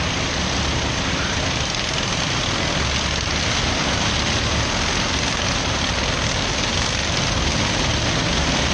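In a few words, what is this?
kart engine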